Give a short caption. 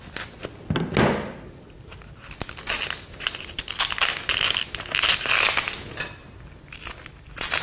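Dry, papery onion skins crackling and tearing as onions are peeled by hand and with a kitchen knife, with a few sharp knocks of the knife on the cutting board.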